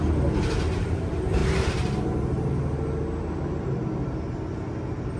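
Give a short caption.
Inside a NovaBus LFS CNG city bus: the Cummins ISL-G 8.9 L six-cylinder natural-gas engine runs steadily with a few clicks and knocks.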